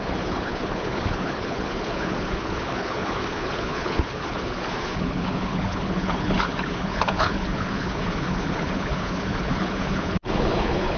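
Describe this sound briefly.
Shallow river rushing over rocks, a steady hiss of flowing water.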